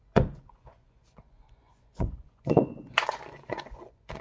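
A sharp knock about a third of a second in and another about two seconds in, followed by a stretch of clattering and clicking with a brief ring, as of items being picked up and set down on a table.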